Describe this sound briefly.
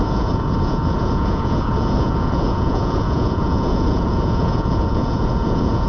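Talaria Sting electric dirt bike's motor whining at a steady pitch over a loud rushing of wind and tyres while riding.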